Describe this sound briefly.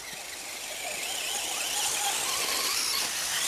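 Radio-controlled monster truck's motor and drivetrain whining at high pitch as it drives over dirt.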